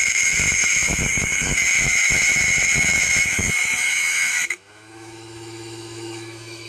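Homemade angle grinder, an RS775 DC motor driving a 4-inch metal-cutting disc, grinding through a thin metal rod with a loud, steady, high-pitched cutting sound. About four and a half seconds in, the cutting stops abruptly and a much quieter motor hum carries on, fading away near the end.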